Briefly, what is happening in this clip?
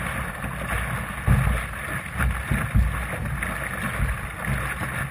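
Water rushing and splashing along the hull of a Sunfish sailing dinghy moving under sail, with wind buffeting the deck-mounted camera's microphone.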